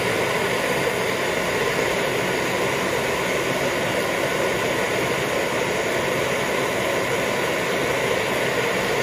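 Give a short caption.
Handheld gas blowtorch flame burning with a steady rushing hiss, played onto coins until they melt.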